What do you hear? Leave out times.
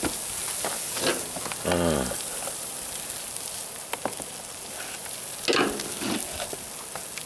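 Clicks and knocks of pliers and an aluminium heater core bumping against a plastic basin.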